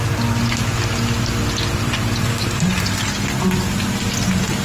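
Sliced onions and dried red chillies sizzling in hot oil in a frying pan, with many small crackling pops: the onions frying for a baghar tempering.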